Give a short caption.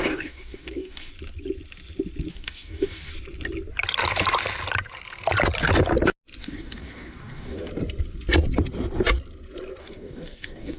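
Muffled water movement and gurgling picked up by a submerged camera.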